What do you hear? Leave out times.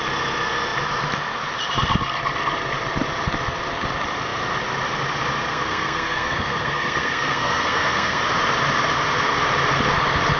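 Go-kart engine running, its pitch rising and falling.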